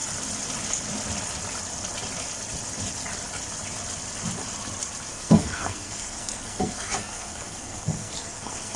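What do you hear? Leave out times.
Chicken wings in tomato sauce sizzling and bubbling in a frying pan, a steady hiss. A wooden spatula stirring them knocks and scrapes against the pan now and then.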